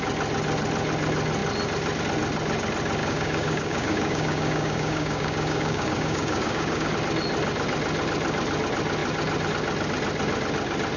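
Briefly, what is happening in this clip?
Steady, unbroken engine-like drone with a low hum that holds one pitch and does not rev.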